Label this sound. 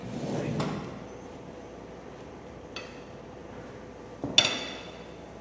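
kitchen utensil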